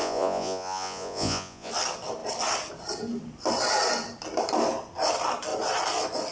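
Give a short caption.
Metal spoon stirring oats into hot milk, scraping round the bottom and sides of a metal saucepan in runs of strokes broken by brief pauses.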